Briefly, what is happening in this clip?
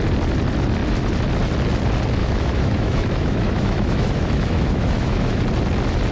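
Wind rushing and buffeting over the microphone of a camera mounted outside a light aircraft in flight. It is a steady, loud, low rumble with no breaks, and the airplane's engine noise is likely blended into it.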